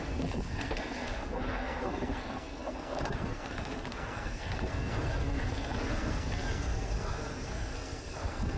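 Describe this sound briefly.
Mountain bike rolling fast over a rough dirt trail: knobby tyres on the ground and the bike rattling and clattering over bumps, with wind noise rumbling on the microphone.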